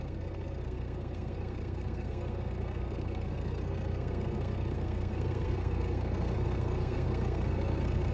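Diesel truck engine idling, heard from inside the cab: a steady low hum that grows gradually louder. It idles while the air-brake governor cut-in test is timed.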